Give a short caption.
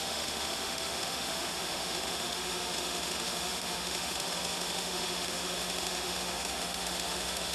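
A film projector running: a steady mechanical whirr with a fast, even rattle over a constant low hum.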